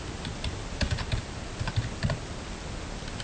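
Computer keyboard typing: irregular keystrokes in quick little groups as a short command is typed and entered, over a steady background hiss.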